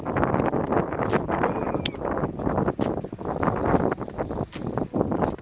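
Wind buffeting the microphone: a loud, irregular rumbling noise.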